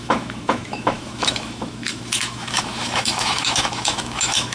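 Small metal clicks and taps of a small wrench working the reflector's mounting nuts on the steel cage of a vintage Atom 440 bicycle pedal, sparse at first and coming quicker near the end.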